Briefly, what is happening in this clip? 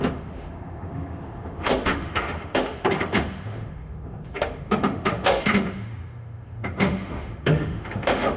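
Metal clicks and knocks in short, irregular bursts: a wrench and bolts being worked to fasten a padlock bracket inside a van door.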